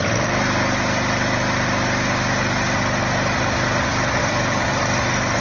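Husqvarna riding lawn mower engine catching at the turn of the key, picking up within the first half second and then running steadily. It is starting and running on its newly installed wiring harness.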